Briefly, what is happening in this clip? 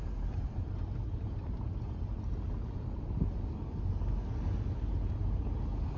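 Steady low rumble of a car's engine and tyres on the road, heard from inside the moving car.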